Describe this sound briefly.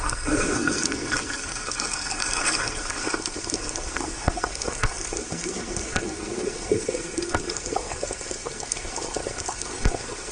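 Water moving around a submerged camera, heard underwater.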